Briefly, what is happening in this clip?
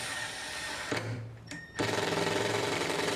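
Cordless impact driver driving a screw into plywood.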